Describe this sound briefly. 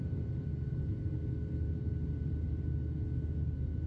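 Cabin noise of a Boeing 737-700 climbing out after takeoff: a steady low rumble from its CFM56-7B turbofan engines and the airflow, with faint steady whining tones above it.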